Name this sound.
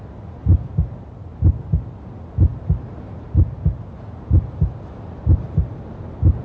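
thumping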